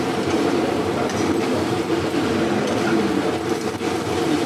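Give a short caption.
A metal spatula scraping and stirring through potatoes and peas in a metal kadai, with a few sharp clinks against the pan's rim, while the spiced masala fries. A steady low hum runs under it.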